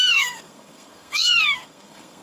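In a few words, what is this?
cat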